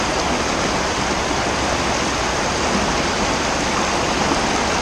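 Shallow mountain stream rushing over rocks in small rapids, a steady even noise.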